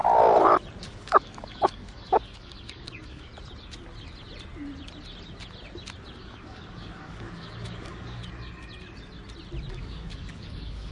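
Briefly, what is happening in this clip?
Chickens clucking: a run of short, sharp clucks.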